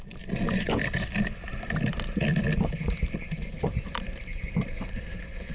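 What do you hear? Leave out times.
Muffled underwater sound heard through an action camera's housing during a spearfishing dive: a low rush of water with scattered clicks and knocks.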